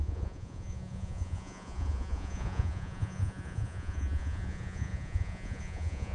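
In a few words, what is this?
patient monitor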